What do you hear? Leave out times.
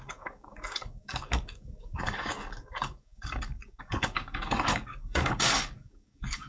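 Optic basketball card packs being torn open, the foil wrapper crinkling, and the cards being flicked and shuffled in hand: a string of small clicks and crackles.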